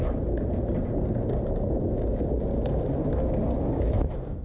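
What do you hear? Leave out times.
Deep, loud rumble of a demolished 85-metre industrial chimney toppling and crashing down, with a few sharp cracks of breaking masonry on top.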